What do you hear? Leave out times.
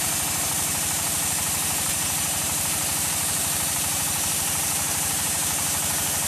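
Band sawmill running steadily, its blade sawing lengthwise through a large log: a loud, even machine hum with a broad hiss of cutting.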